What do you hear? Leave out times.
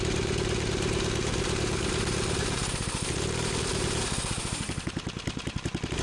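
Briggs & Stratton small single-cylinder engine on a 1968 Bird mini bike running with its rear wheel off the ground, revved up and let back down again and again.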